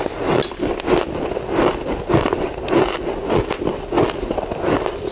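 Mouthfuls of crushed ice and powdery frost ice being bitten and chewed: a steady run of crisp crunches, roughly one every half second.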